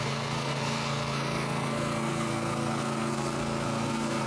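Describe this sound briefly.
Small gasoline engine of a walk-behind trencher running steadily, its pitch dipping slightly a couple of times.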